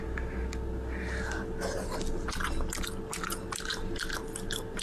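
Close-miked eating: a person chewing shellfish in spicy sauce. There are many sharp, wet clicks and smacks, growing dense about two seconds in, over a faint steady hum.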